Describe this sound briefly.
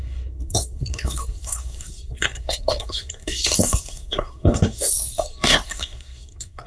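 Clear plastic shrink wrap being cut, peeled and crinkled off a cardboard MacBook Air box: irregular crackling and rustling of the film, with a few light knocks as the box is handled.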